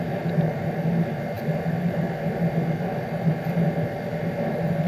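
Steady low hum with a faint even hiss of background noise, with no keystrokes.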